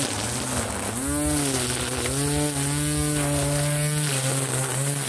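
String trimmer (weed eater) running at high speed, its motor pitch sagging and climbing back a few times as it works.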